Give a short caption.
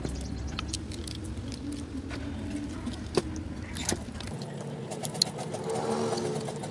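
Small clicks, taps and light metallic rattles of a precision screwdriver and camera parts being handled during disassembly of a camera body, with a few sharper clicks.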